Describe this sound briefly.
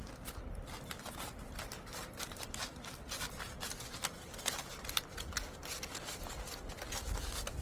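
Scattered small clicks and knocks of objects being handled.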